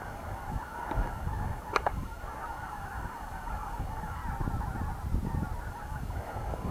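A large flock of wild geese calling in a continuous chorus of honking, growing louder near the end. One sharp click comes about two seconds in.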